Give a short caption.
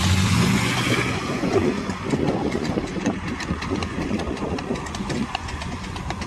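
Hooves of a pair of Friesian horses trotting on asphalt, a steady, fast clip-clop.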